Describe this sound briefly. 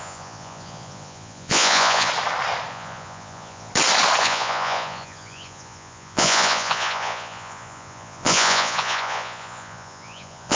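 Pistol fired in slow, aimed single shots.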